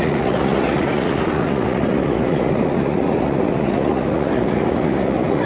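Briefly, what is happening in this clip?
Airliner cabin noise as the plane rolls on the ground.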